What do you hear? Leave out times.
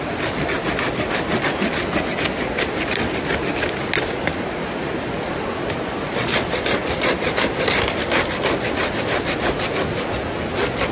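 A hand tool working wood in quick repeated scraping strokes, in two runs with a short pause between them.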